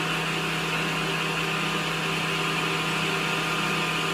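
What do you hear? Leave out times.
Woodworking table saw running steadily with a constant motor hum and whine.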